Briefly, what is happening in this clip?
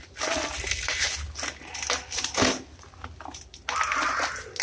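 Black plastic shipping wrap crinkling and tearing as it is cut and pulled off a small cardboard box, with irregular sharp crackles.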